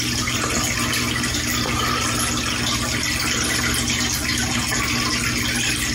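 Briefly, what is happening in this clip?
Aquarium water trickling and dripping steadily, with a faint steady hum beneath it.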